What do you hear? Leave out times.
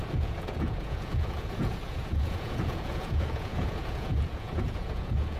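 Heavy rain pouring down, with a dense, irregular patter of drops striking close by.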